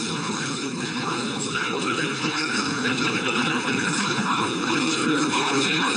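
Crowd babble: many people talking at once, a steady mixed chatter with no single voice standing out.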